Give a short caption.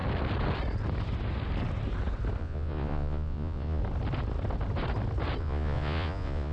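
BMW R 1250 GS boxer-twin motorcycle riding downhill, its engine under heavy wind noise buffeting the microphone.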